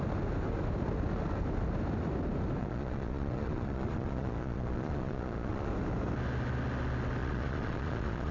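Steady, loud wind rush over a camera mounted on a hang glider in flight. Near the end a steady hum with a few held tones joins the rush.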